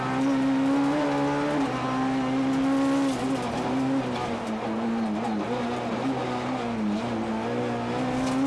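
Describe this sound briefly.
Peugeot 206 S1600 rally car's 1.6-litre four-cylinder engine heard from inside the cabin, revving up and dropping back again and again as the car is driven hard through bends. A few sharp cracks cut through it now and then.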